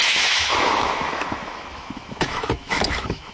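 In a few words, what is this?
blast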